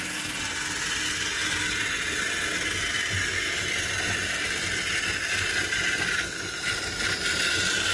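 Märklin HO model diesel locomotive (DHG 500) hauling a train of freight wagons on metal track: a steady mechanical rattle of small wheels and motor that grows louder near the end as the train comes close.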